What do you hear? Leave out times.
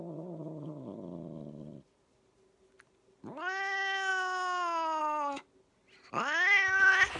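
Domestic cat giving a string of angry, drawn-out yowls, about seven long calls that waver and slide in pitch while its head is being stroked.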